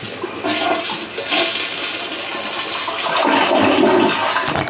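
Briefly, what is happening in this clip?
Toilet flushing.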